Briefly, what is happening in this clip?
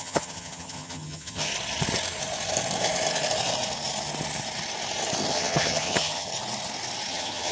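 Battery-powered toy train running on plastic track: a steady electric motor whine with the wheels rattling and clicking over the rails.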